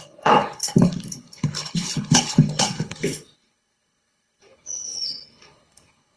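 Steel spoon scraping and knocking against a steel bowl as besan batter is stirred with water, a string of short clatters that stops about three seconds in. About four and a half seconds in, a single short high chirp falls in pitch.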